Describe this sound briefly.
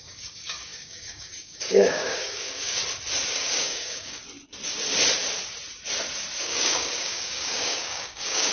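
Irregular rubbing or scraping strokes as hands work at something on a kitchen countertop.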